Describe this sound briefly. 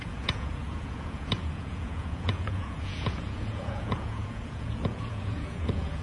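A football being juggled and kicked.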